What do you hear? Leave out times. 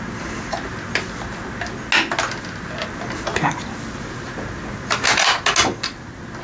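Hard plastic parts of a toy fire engine clicking and knocking as they are handled, with scattered single clicks and short clusters.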